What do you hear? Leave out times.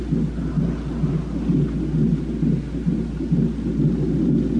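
Fetal heart monitor's Doppler speaker giving a continuous fast, pulsing low whoosh: the baby's heartbeat picked up by the ultrasound transducer.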